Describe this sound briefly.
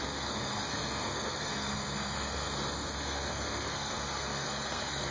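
Loud, steady machinery noise of underground roof-bolting equipment: a constant hiss with a faint low hum beneath it and no distinct strokes or pauses.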